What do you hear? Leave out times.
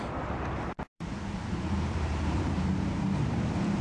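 Heavy rain falling on a river's surface.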